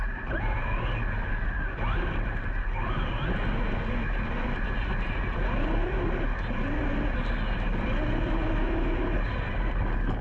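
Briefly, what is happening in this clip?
Brushless electric motors of large RC off-road trucks whining and revving up and down in quick pitch glides, over a steady low rumble.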